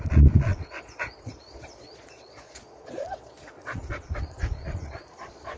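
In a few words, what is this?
dog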